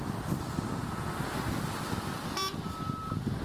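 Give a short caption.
Heavy diesel earthmoving machinery running steadily, mixed with wind and surf, as a dump truck bogged in wet sand is worked free.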